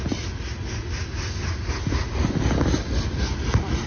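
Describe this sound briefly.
CSX empty coal train rolling past, wheels clattering rhythmically over the rails with a steady low rumble.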